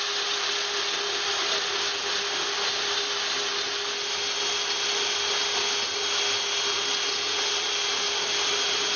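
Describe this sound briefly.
Power drill spinning a grinding burr inside a steel socket, grinding out its inside: a continuous high grinding whir.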